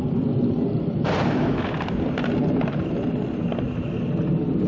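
Airstrike explosion. A sudden blast comes about a second in, followed by several sharp cracks over the next two seconds, above a steady low rumble.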